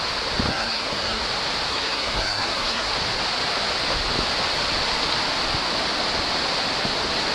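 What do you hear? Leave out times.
Steady rushing of the Connecticut River's white-water rapids, an even hiss of fast water over rocks.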